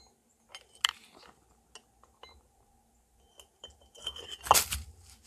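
Light metal clinks and taps as multitool pliers work around the burner's metal stand, then a louder clunk and scrape about four and a half seconds in as a clay brick is lifted off the stove stand and set down.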